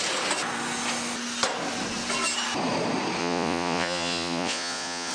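Irregular knocking and clanking of hand tools against a large steel rotational mould and the moulded plastic tank, over steady factory noise.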